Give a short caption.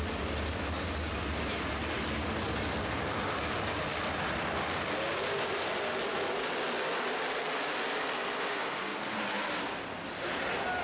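A field of dirt late model race cars racing on a dirt oval, their V8 engines running hard together, with pitches rising and falling as the cars go through the turns.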